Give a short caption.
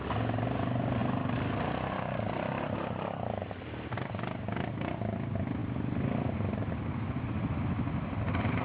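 Several ATV (quad bike) engines running under load as the machines climb a steep slope, with the engine pitch rising and falling as the throttle is worked.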